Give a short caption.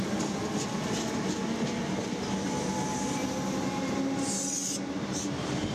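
Metro Trains Melbourne electric suburban train running along the platform.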